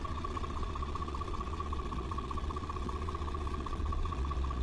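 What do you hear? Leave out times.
Tractor diesel engine running steadily, with a constant whine over a low rumble.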